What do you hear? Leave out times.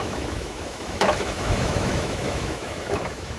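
Roasted breadfruit being peeled: a knife scrapes and cracks off the burnt skin, making three sharp strokes at uneven intervals over a steady background hiss.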